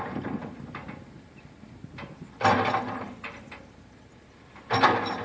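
Three heavy blows about two and a half seconds apart, each ringing briefly, typical of a tractor-mounted post driver pounding wooden trellis posts, with a machine engine running low underneath.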